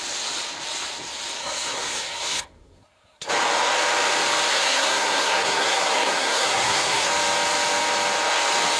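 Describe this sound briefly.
High-pressure water spray hissing unevenly against a car's bodywork.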